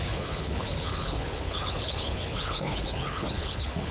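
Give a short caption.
Birds calling in short, high chirps, in scattered clusters, over a steady low outdoor rumble.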